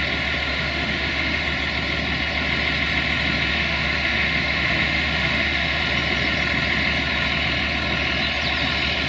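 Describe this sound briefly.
Sulzer diesel engine of a CFR 060-DA (LDE2100) locomotive running steadily at low power as the locomotive creeps slowly along the station tracks.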